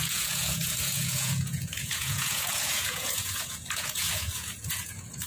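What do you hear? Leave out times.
Thin plastic bag crinkling as hands pull fried crackers (kerupuk) out of it onto a plate, with light, irregular crackles of the crackers rustling together.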